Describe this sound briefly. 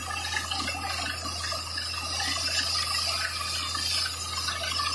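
Truck-mounted borewell drilling rig at work: a steady engine drone under the rushing splatter of muddy water and rock cuttings spraying up out of the bore around the drill pipe.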